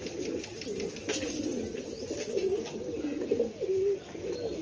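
Madrasi pigeons cooing, a continuous run of low, wavering coos.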